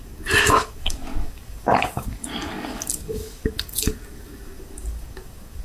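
Close-miked gulping and swallowing as a drink is taken from a glass mug, wet mouth sounds in several clusters with a few sharp clicks near the end.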